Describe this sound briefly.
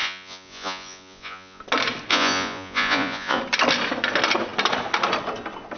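Metal floor jack clanking and rattling as it is lifted off the floor and set down into a sheet-metal jack holder on the side of a rolling tool cart.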